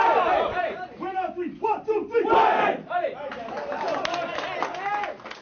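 A group of men shouting together in a team huddle, many voices at once in a loud rallying cry, with sharp claps breaking in during the second half before it tails off.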